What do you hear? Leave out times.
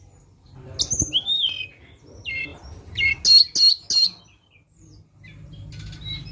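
Hill blue flycatcher singing: short clear whistled phrases with quick up-and-down slides, repeated with pauses between them.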